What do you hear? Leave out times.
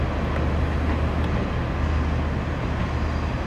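JR Kyushu KiHa 47-series diesel railcar pulling away.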